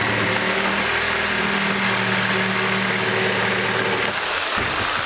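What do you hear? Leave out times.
Corded circular saw ripping a long cut through a sheet of plywood.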